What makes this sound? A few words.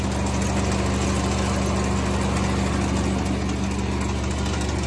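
combine harvester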